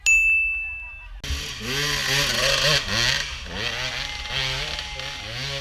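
A short, steady high-pitched tone about a second long. A dirt bike engine then comes in about a second in, revving up and down under load as the bike climbs a steep, muddy hill.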